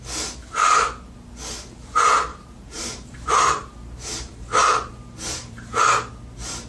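A woman's rhythmic yoga kriya breathing: seven forceful, loud exhales through the mouth, about one every second and a quarter, each followed by a quieter inhale through the nose.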